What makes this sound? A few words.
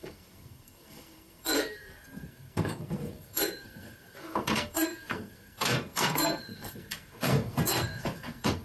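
cooking pot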